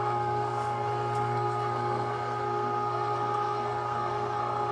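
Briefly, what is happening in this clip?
Carnivore 1-horsepower electric meat grinder running steadily with a constant hum and whine while grinding pork.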